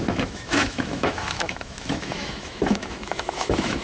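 Handling noise from a handheld camera being carried along, with footsteps on a dusty concrete floor: irregular knocks, clicks and rubbing, the loudest just at the start.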